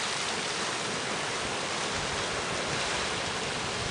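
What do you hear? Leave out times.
Small sea waves washing in and out among granite boulders on a rocky shore.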